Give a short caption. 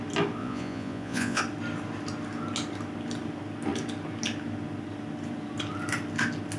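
Eating by hand: irregular sharp crunches and clicks as chicken bones are chewed and fingers work food on a plate.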